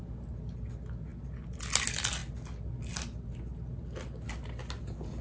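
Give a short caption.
A bite into a crunchy fried corn taco shell filled with ground beef.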